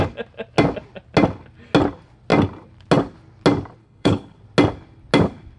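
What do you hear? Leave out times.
Hand hammer striking red-hot steel held in tongs on an anvil.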